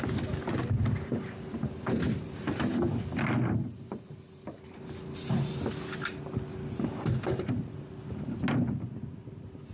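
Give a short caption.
Pneumatic nail gun firing nails through OSB sheathing into the wall framing.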